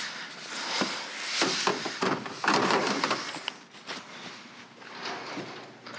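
Irregular knocks, bumps and clattering of items being shoved and jostled in a tightly packed dumpster, busiest about one and a half to two and a half seconds in and then easing off.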